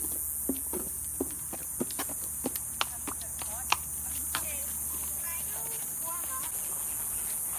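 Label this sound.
horse hooves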